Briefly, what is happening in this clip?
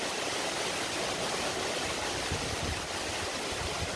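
A waterfall about 50 m high falling into a plunge pool, a steady full rushing of water.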